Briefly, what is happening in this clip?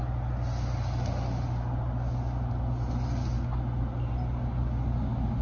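Delivery truck's engine idling steadily.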